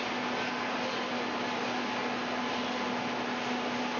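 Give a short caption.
Detachable chairlift running: a steady mechanical hum under an even, loud rush of noise, with no break or change.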